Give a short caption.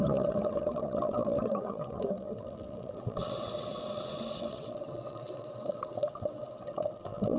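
Scuba diver breathing through a regulator underwater.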